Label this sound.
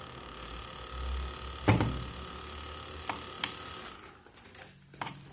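drone motor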